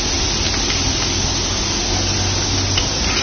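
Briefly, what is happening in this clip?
Clear plastic packaging bag crinkling and rustling in the hands as a metal curtain bracket is worked out of it, many sharp crackles throughout.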